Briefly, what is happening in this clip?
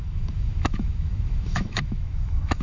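About seven sharp snaps at irregular intervals, typical of airsoft rifles firing and BBs striking around a woodland game, over a steady low rumble on the microphone.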